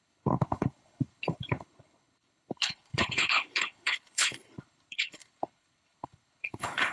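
Scattered metallic clinks and knocks as a 216 mm, 64-tooth saw blade is fitted onto a table saw's arbor and handled in the table opening. About six and a half seconds in there is a short scraping rustle as the red throat insert is set into the saw table.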